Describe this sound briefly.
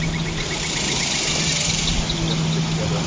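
Insects buzzing in the riverside brush.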